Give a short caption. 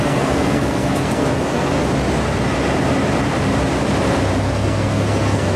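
Steady machine-shop noise: a continuous rushing hiss over a low hum, with no distinct events.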